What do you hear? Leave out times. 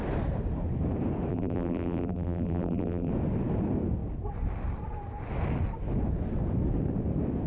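Airflow buffeting the microphone of a camera carried on a paraglider in flight.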